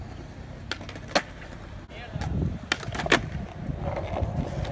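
Skateboard wheels rolling over concrete with a steady rumble, and four sharp clacks of the board striking the ground: about half a second in, half a second later, and twice close together around two and a half seconds in. The rumble grows louder just before the last two clacks.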